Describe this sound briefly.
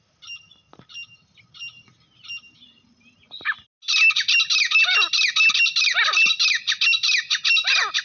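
Grey francolins calling.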